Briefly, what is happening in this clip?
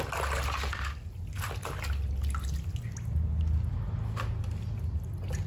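Leafy greens being washed by hand in a metal basin of water.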